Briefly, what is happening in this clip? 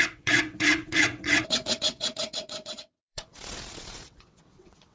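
Protruding metal tube rivets on a wooden knife handle being cut down flush by hand, in runs of quick back-and-forth strokes with a ringing metallic note.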